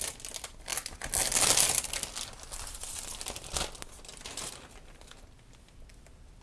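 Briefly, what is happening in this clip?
Clear plastic cover film on a diamond-painting canvas crinkling as it is lifted and smoothed back down by hand, in several rustling spells with quieter stretches between.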